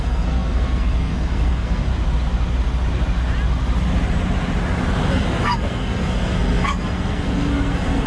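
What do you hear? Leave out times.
Semi truck's diesel engine running, heard inside the cab as the truck moves slowly.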